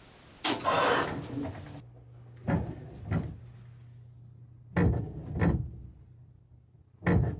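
Water hammer in the house's supply pipes, caused by the washing machine's solenoid fill valves slamming shut: a loud bang about half a second in, with about a second of noise after it, then three pairs of sharp knocks, each pair two knocks about half a second apart.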